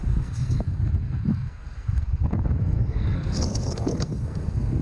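Strong wind buffeting the action camera's microphone: a loud, low rumble that gusts up and down. About three seconds in, a brief splash of water as a small pike is swung out of the lake into the kayak.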